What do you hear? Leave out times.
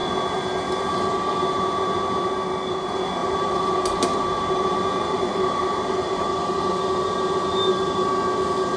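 CNC lathe running steadily, its spindle spinning a metal bar while the tool turns grooves into it, with a constant whine holding two steady tones.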